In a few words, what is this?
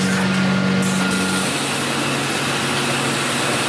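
spray gun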